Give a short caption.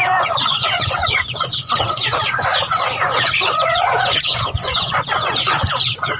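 A large flock of free-range chickens and roosters clucking busily while being fed. Several longer, drawn-out calls rise above the clucking.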